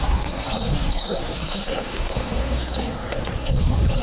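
People gulping water from disposable plastic cups and setting the cups down on a plastic table, with scattered light clicks and knocks and a few heavier thumps near the end.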